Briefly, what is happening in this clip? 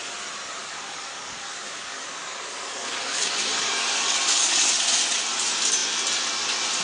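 Shark Lift-Away upright vacuum running on carpet, with crackling and crunching as it sucks up scattered debris and a few sharp clicks of bits hitting inside.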